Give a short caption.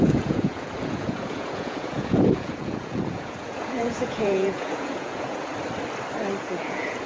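Steady rush of flowing river water, with gusts of wind buffeting the microphone in irregular low bursts.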